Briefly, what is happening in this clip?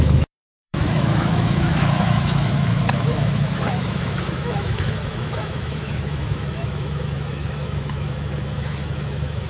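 A motor vehicle's engine running close by.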